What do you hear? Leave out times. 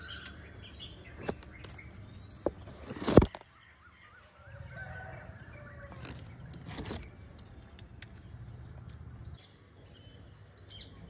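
Birds chirping and calling over a steady low rumble.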